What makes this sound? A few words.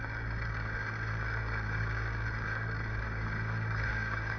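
jet ski engine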